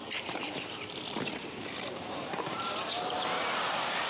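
Tennis racquets striking the ball in a rally, several sharp hits with the loudest about one and a half seconds in, over the noise of the arena crowd. The crowd noise then swells with shouts and calls as the point ends.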